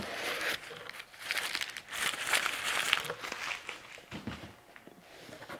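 Tissue paper crinkling and rustling as it is handled, in several irregular spells with small crackles.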